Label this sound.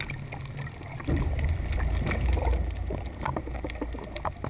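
underwater water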